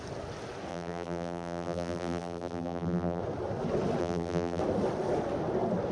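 Rumbling roar of a formation of Aermacchi MB-339 jets with Rolls-Royce Viper turbojets, growing louder about one and a half seconds in as the formation passes.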